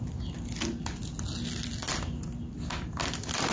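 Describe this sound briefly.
Newspaper and blue painter's masking tape being peeled and pulled off a spray-painted stencil: irregular crinkling and rustling of paper, with tape tearing now and then.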